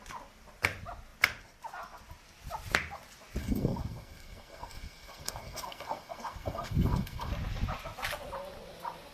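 Aseel chickens clucking in short, rapid notes, busiest in the second half. Scattered sharp clicks and a couple of low thumps sound among them.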